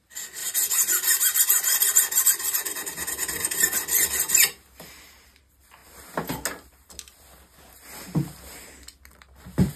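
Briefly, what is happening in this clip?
Diamond honing paddle rubbed rapidly back and forth along the steel bevel of a Stubai drawknife, a dense scraping rasp, in the first stage of sharpening that works off the factory machining marks.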